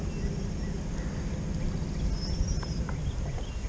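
Low steady hum of a boat's electric trolling motor that stops about three seconds in, with a faint high bird call and a couple of light clicks near the end.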